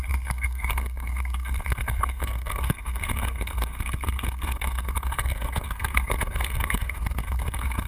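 Wind buffeting the microphone of a camera riding on a moving mountain bike, a heavy low rumble, with a dense, irregular clatter of knocks and rattles from the bike jolting over a rough dirt trail.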